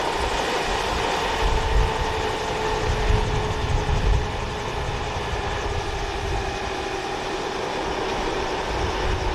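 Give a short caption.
Airbus H145 D3 helicopter winding down on the ground: the twin turbine whine falls slowly in pitch as the engines spool down and the five-blade main rotor turns over slower, with gusts of rotor wash rumbling on the microphone.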